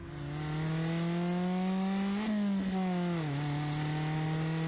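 Mazda ND Miata's four-cylinder engine through a Borla S-Type axle-back exhaust, accelerating hard. The note climbs, drops for an upshift about two and a half seconds in, then climbs again slowly in the next gear.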